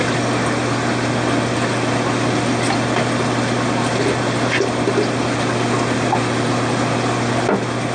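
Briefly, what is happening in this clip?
Aquarium pumps and filtration running: a steady low hum with water noise. A few light clicks of plastic cups being handled.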